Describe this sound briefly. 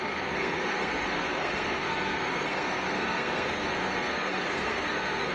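Metal lathe running steadily while turning down a cast aluminium bar, the cutting tool peeling off aluminium chips. A higher whine comes and goes over the steady machine noise.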